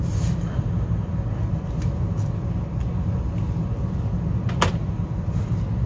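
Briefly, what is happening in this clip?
A few light, scattered clicks and taps of hand tools and plastic model parts being handled.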